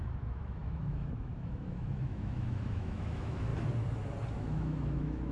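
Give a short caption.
City road traffic: cars running past on the street.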